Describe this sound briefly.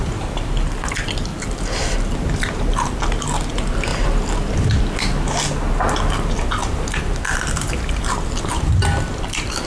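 A person chewing a mouthful of rice, spinach and small salir fish close to the microphone, with crunches and sharp mouth clicks scattered throughout.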